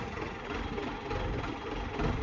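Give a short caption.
Forklift engine running steadily as the forklift is driven.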